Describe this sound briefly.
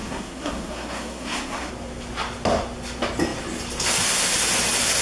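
A few light clicks and knocks of dishes on the counter.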